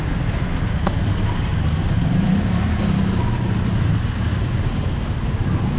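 Road traffic with motorbikes and cars passing close by, a steady low engine rumble. A single brief click about a second in.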